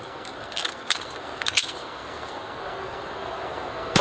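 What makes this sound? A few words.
handgun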